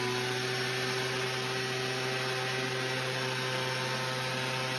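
A steady low electrical hum with several overtones, cutting off suddenly near the end.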